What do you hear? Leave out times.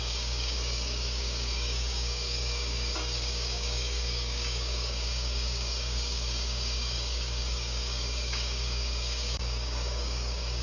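A steady mechanical hum with a low drone and a faint steady tone, with a few light clicks and knocks as food is laid into a stainless-steel pot.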